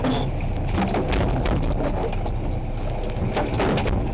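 Steady low rumble of the charter boat's engine running at sea, with wind buffeting the microphone and frequent sharp clicks and knocks on top.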